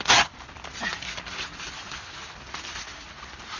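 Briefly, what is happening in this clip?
Tent fabric rustling and crinkling as hands pull and fold it.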